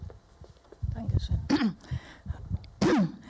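A handheld microphone being handled and passed along, giving low bumps and thuds, then a person clearing the throat into it twice, about one and a half seconds in and near the end, each with a falling pitch.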